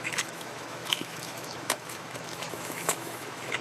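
Chewing a mouthful of pepperoni pizza close to the microphone: quiet mouth sounds with a few sharp, irregular clicks and crunches of crust.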